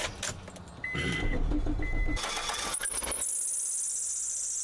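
A 2001 Mazda 626 being started: key clicks and two short beeps, then the engine cranks and catches. A couple of seconds in, the running engine gives a steady, extremely loud high-pitched whining screech from its accessory drive belts, which the owner blames on a worn belt and first suspects the power steering belt.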